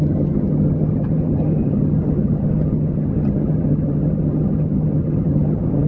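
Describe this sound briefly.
Cabin noise of an Airbus A320-214 moving on the ground: a steady, loud rumble of its CFM56 engines and the rolling aircraft.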